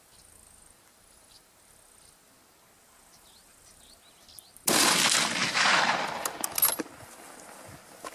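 A single shot from a 7x57 mm Mauser hunting rifle about four and a half seconds in, sudden and loud, with a rolling echo trailing off over about two seconds. A few sharp clicks follow near the end of the echo.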